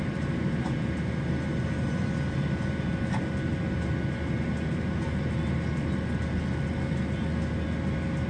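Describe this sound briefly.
Steady jet engine and airflow noise inside the cabin of a Boeing 737 climbing after take-off.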